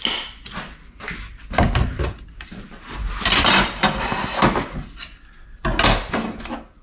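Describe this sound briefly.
A tool being handled and drawn across a wooden tabletop while its corners are marked out for cutting.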